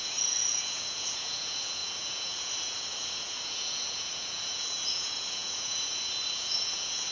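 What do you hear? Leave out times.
A chorus of insects shrilling steadily at several high pitches, one of them pulsing in a regular beat.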